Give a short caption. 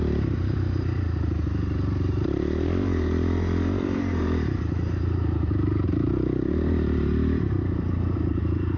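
Dirt bike engine running under load, its pitch repeatedly rising and falling as the throttle opens and closes and the gears change.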